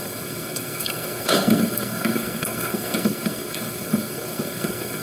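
Small plastic clicks and taps from a plastic transforming robot figure being handled and its parts adjusted, with one sharp click about a second in.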